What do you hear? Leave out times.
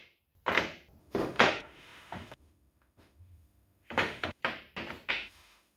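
Formply (film-faced plywood) offcut strips being handled and set down on a workbench: wood knocking and clattering against wood in a string of sharp knocks.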